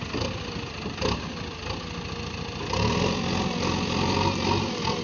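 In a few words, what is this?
backhoe engine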